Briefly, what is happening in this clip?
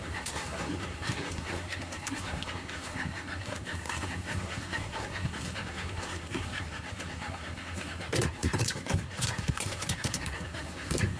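Fishing boat's engine running steadily, a low even pulsing hum.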